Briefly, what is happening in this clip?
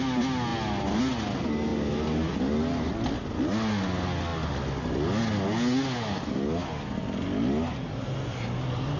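Dirt bike engines revving up and down in short, repeated throttle bursts as the bikes claw over rocks.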